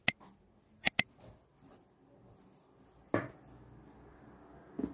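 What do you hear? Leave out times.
Kitchen utensils clinking against dishes.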